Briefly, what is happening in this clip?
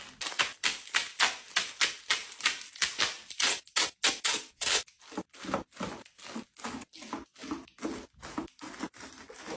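Snack packs being unpacked and set one by one into a plastic drawer organiser: crinkling plastic wrappers and many quick light taps and clicks, with stretches of rustling and tearing packaging.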